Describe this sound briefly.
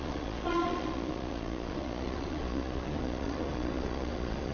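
Vande Bharat Express electric trainset rolling along a station platform.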